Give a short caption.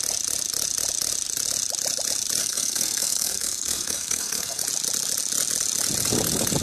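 Mercedes 1909 aero engine running steadily on a test stand, a fast, even mechanical rattle.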